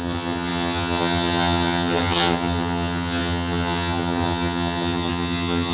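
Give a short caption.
Caterpillar 312 excavator's diesel engine running steadily under digging work, with several sharp knocks from the working excavator.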